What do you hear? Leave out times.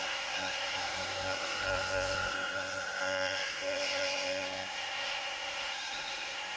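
Align T-Rex 600 Nitro Pro model helicopter in flight, its OS 50 Hyper two-stroke glow engine with a Hatori performance muffler running steadily at a high whine. The pitch shifts slightly up and down a few times.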